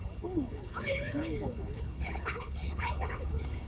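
Children's voices chattering and calling out close to the microphone, over a low steady rumble of street noise.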